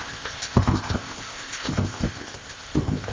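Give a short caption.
Camdex automatic ammunition loading machine running: a steady motor hum under a constant, rapid, uneven clatter of metal clicks.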